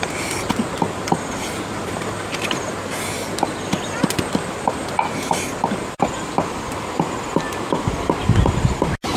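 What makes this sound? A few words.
knocks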